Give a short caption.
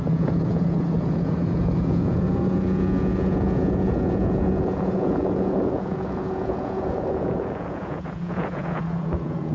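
A small motorboat's engine runs steadily at speed, with water rushing and wind noise on the microphone.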